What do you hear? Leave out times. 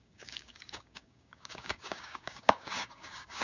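Thin clear plastic packaging bag crinkling and tearing in irregular bursts as it is opened and black reusable cloth face masks are pulled out and handled.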